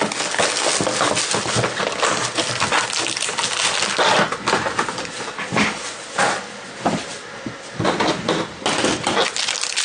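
Irregular crinkling and rustling of a trading-card pack's shiny wrapper and its cardboard box as the pack is taken out and handled. It goes quieter for a couple of seconds past the middle, then the crinkling picks up again.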